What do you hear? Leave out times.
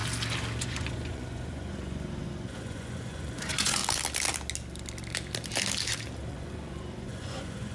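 A car's tyres rolling over and crushing objects, with a low engine rumble under three bursts of cracking and crushing.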